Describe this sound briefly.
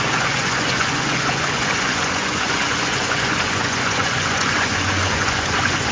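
Steady rushing of a running stream, an even water hiss with no breaks, with a faint low hum coming and going underneath.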